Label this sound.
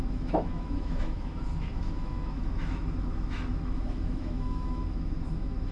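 tram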